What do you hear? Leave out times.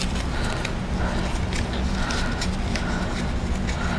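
Cardstock handled and folded by hand: soft paper rustling and rubbing with faint scattered clicks, over a low steady hum.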